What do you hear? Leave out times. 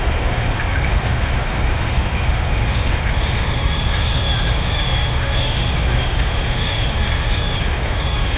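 Outdoor ambience picked up by a live-cam microphone: a steady hiss with a low rumble.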